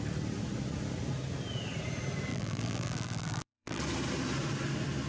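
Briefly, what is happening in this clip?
Steady road traffic noise from motor vehicles running by, with a low engine rumble throughout.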